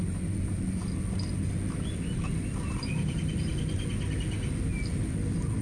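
Cat chewing wet cat food, faint scattered clicks, over a low steady outdoor rumble. A bird twitters in a short run of chirps and a trill from about two seconds in until near the end.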